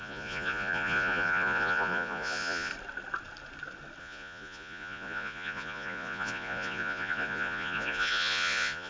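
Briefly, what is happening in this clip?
Scuba regulator breathing heard underwater: continuous bubbling and gurgling under a steady high whine.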